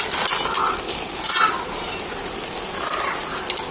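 Cashew nuts dropped by hand from a steel plate onto rice in an aluminium pot: a scatter of light clicks and soft rustles, the busiest in the first two seconds, with a few more clicks near the end.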